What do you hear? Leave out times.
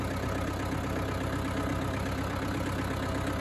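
Ford farm tractor's engine running at a steady, even pitch as the tractor is driven along.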